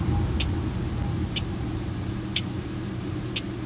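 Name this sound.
watch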